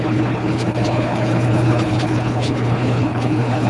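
Steady electrical hum with fan-like noise, with a few faint light ticks scattered through it.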